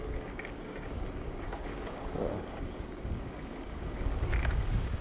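Careem rental bicycle rolling over paving stones, a steady low rumble of tyres and wind on the microphone that grows louder about four seconds in.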